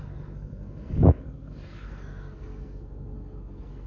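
Steady low hum of the 2019 Jeep Compass Trailhawk's 2.4-litre four-cylinder engine idling, heard inside the cabin. One short, loud thump about a second in.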